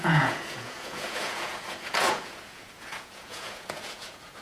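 Paper towel rustling and being crumpled in gloved hands, with one short, louder rasp about two seconds in and lighter crinkles after it.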